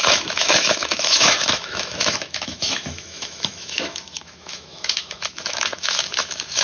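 Cellophane wrappers of Prizm baseball card cello packs crinkling in the hands and being torn open, an irregular crackling rustle that eases off in the middle and picks up again.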